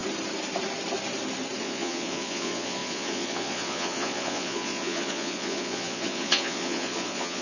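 Water boiling in the base of a steamer pot, a steady hiss, with a single sharp tap about two-thirds of the way through.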